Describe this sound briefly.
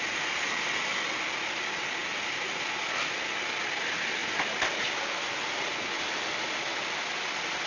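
Vacuum cleaner running with a steady whooshing noise, with a few brief light knocks.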